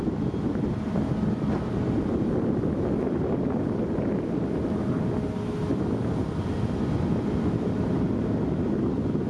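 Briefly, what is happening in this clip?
Large ferry's machinery running during berthing: a steady deep rumble with faint hums that come and go. Wind buffets the microphone.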